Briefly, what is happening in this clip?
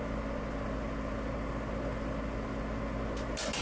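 Corsa marine exhaust diverter valves being cycled on the bench by their solenoids.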